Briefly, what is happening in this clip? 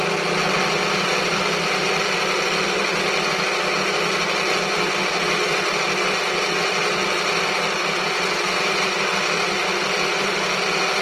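Shaking table driving a model pagoda: its motor runs steadily while the model's loose, sliding floor joints rattle and knock against the central pillar.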